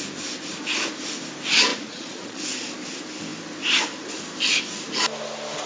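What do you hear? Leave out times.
Pen tip scratching across paper in a series of quick, long drawing strokes, each a short hiss.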